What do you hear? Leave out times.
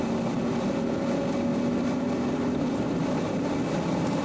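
Steady drone of a car driving at highway speed, heard from inside the cabin: even road and wind noise with a low hum.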